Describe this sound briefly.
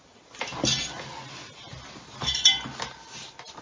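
Light metallic clinks as a soldering iron stand's coiled metal holder is handled.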